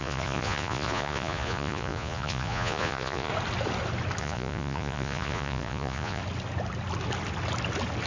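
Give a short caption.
Sea water washing and lapping against concrete breakwater tetrapods.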